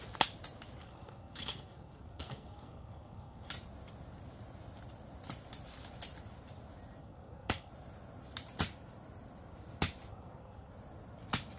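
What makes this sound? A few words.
knocks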